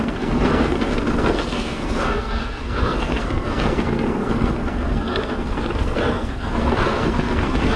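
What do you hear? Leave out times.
Wind buffeting a mountain biker's camera microphone, with the rumble of tyres and the rattle of the bike on a rough trail descent.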